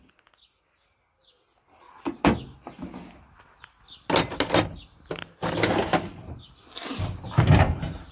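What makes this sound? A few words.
tool chest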